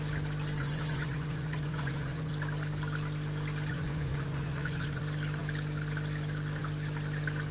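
Garden pond pump humming steadily, with water pouring and trickling into the pond.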